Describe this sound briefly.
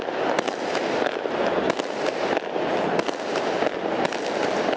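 Aerial fireworks going off in a dense, unbroken run of sharp cracks and bangs, with no gaps.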